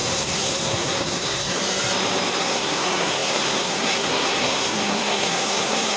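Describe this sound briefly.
Robotic MIG welding on steel pipe: the arc crackles and hisses steadily, with the sound changing character a few times.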